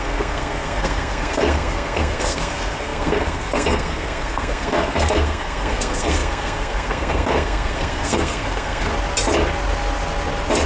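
A steel slotted ladle stirs drumstick (moringa) leaves into dal in a steel pressure cooker, knocking and scraping against the pot's side in irregular clinks about once a second.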